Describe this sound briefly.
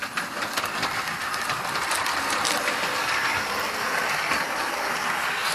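Bachmann OO gauge model of a Virgin Class 211 train running along the track. Its whirring run is dotted with wheel clicks at the rail joints, and it grows steadily louder as it approaches and passes close by.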